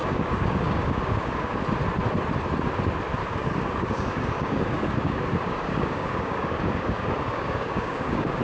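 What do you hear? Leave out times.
Steady rushing air noise with a faint steady hum, unbroken throughout.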